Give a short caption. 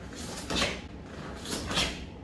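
Karate uniform (gi) snapping sharply with the punches and blocks of a kata.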